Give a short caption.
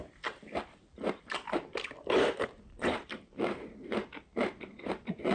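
Close-miked biting and chewing of a raw green pepper.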